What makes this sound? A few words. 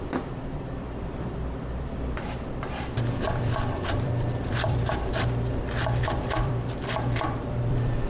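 knife chopping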